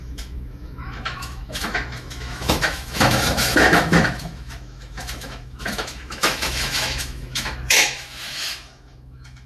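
Clicks, knocks and rustles from a roller blind being fitted at the top of a window, as its roller and headrail are handled and pushed into their brackets. The two loudest knocks come about three and a half and seven and a half seconds in.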